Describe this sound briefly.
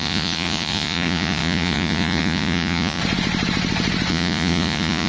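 Homemade engine-driven circular sawmill running, its large blade ripping a log lengthwise: a steady machine drone with a high whine from the blade in the wood.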